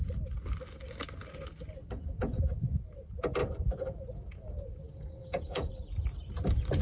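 Steel open-ended spanner clicking and knocking against the lock nut of a Ford Fiesta Mk7 track rod end as the nut is nipped up to hold the tracking. The knocks are scattered, with a quick cluster of louder strikes a little before the end.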